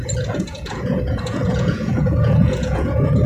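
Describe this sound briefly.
Truck moving slowly, heard from inside the cab.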